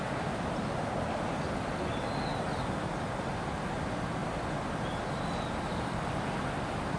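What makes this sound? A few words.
ambient noise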